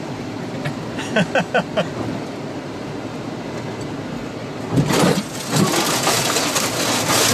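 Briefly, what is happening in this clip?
Vehicle noise heard from inside the cab while driving on a sandy dirt wash.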